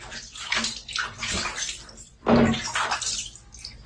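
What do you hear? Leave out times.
Water splashing and sloshing as a baby monkey is washed by hand on a wet tiled floor.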